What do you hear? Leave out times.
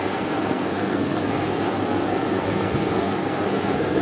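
Steady, even rushing noise with a low hum underneath, unchanging throughout.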